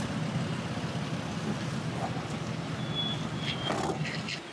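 A car engine running with a steady low rumble that cuts off suddenly near the end. A sharp knock at the start, two short high beeps, then a louder knock just before the rumble stops.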